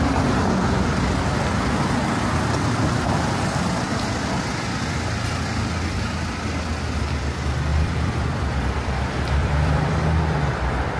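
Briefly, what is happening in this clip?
Road traffic: cars passing along a street.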